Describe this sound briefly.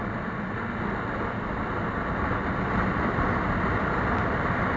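Honda CBR250 motorcycle at cruising speed, around 110 km/h: steady wind rush over the microphone mixed with the engine running.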